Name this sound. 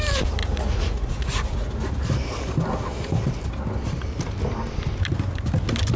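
cat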